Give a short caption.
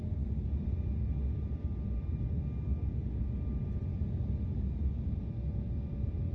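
Inside the cabin of an Embraer E175 on landing: steady rumble of its two GE CF34-8E turbofans and the airflow, with a fan whine slowly falling in pitch as the engines are throttled back.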